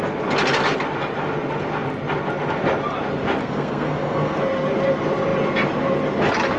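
Electric tram running along street track, heard from on board at the driver's end: a steady rumble with scattered sharp clicks and knocks from the wheels on the rails, and a steady whine that joins about halfway through.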